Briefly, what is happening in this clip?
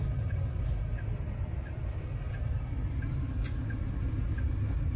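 Diesel route bus heard from inside the cabin: steady engine and road rumble as it turns and drives on.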